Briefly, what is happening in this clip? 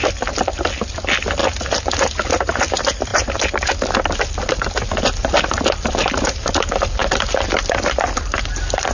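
Chickens clucking.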